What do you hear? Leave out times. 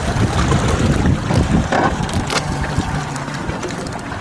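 Wind buffeting the microphone over water sloshing and lapping against a boat's hull at sea.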